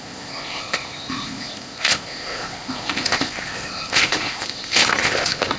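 Raw chicken being jointed on a boti's curved iron blade: a few sharp cracks as joints and bones give way, the loudest about four and five seconds in.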